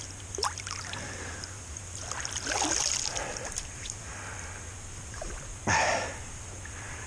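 Shallow river water sloshing and trickling around a wading angler's hands and legs, with a sudden louder thump about five and a half seconds in.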